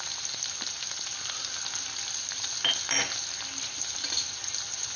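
Freshly added chopped onions sizzling in hot oil in a nonstick pan, a steady frying hiss as they start to cook, with a couple of short ticks about three seconds in.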